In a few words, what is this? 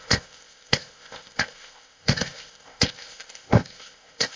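hand tool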